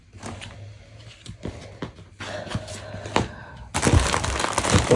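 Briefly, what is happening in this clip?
Soft paper rustles and light taps.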